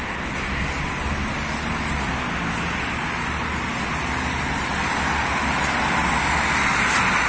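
Steady hum of city road traffic, with cars driving past. It grows a little louder in the second half.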